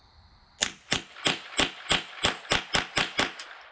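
Semi-automatic AR-style rifle fired rapidly, about ten shots at roughly three a second, starting about half a second in.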